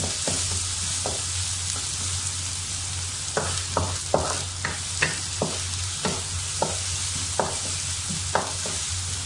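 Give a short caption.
Sliced onions sizzling in hot oil in a wok while being stirred with a wooden spatula.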